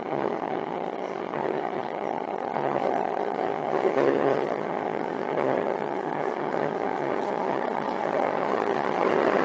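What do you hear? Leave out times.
Running noise heard from inside a JR East E233-7000 series motor car (MoHa E233-7003) on the move: steady wheel-and-rail rumble with rail-joint clicks and a faint motor whine that creeps up in pitch.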